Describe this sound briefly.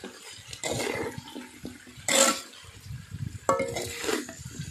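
Metal spatula scraping and knocking against a large aluminium wok while chicken pieces with lemongrass are stir-fried.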